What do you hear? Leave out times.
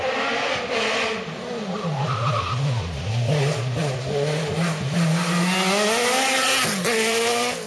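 Race car engine revving hard and dropping back again and again as it weaves through a cone slalom, the pitch rising and falling with each gate.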